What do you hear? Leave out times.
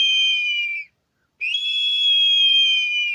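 Handmade ceramic eagle whistle made of two small whistles joined into one, each sounding a different note; blown together.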